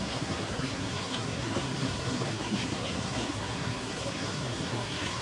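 Duckling peeping, about five short high chirps spread through, over a steady rushing background noise.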